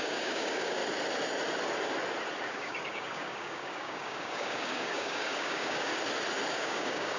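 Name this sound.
ocean waves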